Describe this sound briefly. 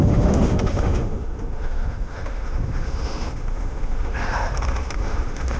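Wind buffeting the microphone of a camera on a mountain bike descending a dirt trail, mixed with tyres rolling over dirt and gravel and scattered short rattles and clicks from the bike.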